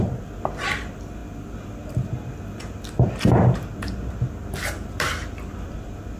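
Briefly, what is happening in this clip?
Serving spoon spreading thick minced-beef sauce over crisp fried bread on a platter.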